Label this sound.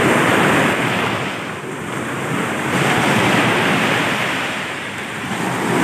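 ocean waves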